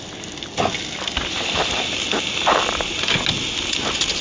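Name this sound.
frying meat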